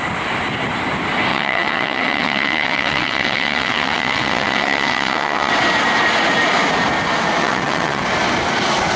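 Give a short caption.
Airbus A319 airliner's jet engines on final approach, passing close: a steady rush with a high whine that drifts slightly down in pitch.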